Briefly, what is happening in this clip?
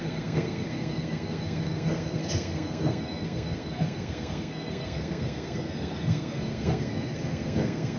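LHB passenger coaches rolling past a platform, a steady rumble of wheels on rail. Sharp wheel clicks and knocks come at irregular intervals.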